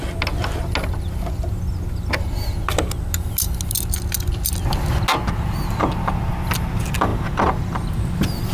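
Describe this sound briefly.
Scattered clicks, taps and knocks of hands handling a model airplane as its wing is fitted: servo leads being plugged in and the wing seated on the fuselage. A steady low rumble runs underneath.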